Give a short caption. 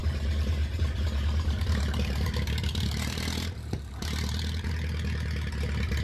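Vintage Ferguson tractor's engine running steadily as the tractor is driven.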